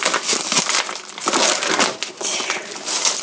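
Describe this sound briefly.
Plastic film on a packaged chicken tray crinkling and tearing, with gloved hands rustling as the pack is cut open and the chicken lifted out.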